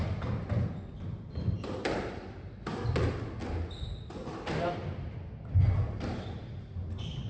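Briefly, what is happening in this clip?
Squash play in a walled court: the ball struck sharply again and again by racquets and off the walls, with low thuds and short squeaks of shoes on the wooden floor, all echoing.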